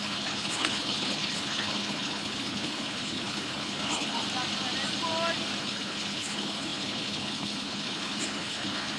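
Steady open-air background noise with a constant low hum, and faint distant voices calling out about four to five seconds in.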